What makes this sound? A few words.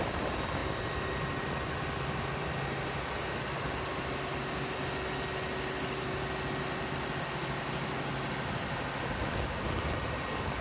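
diesel generator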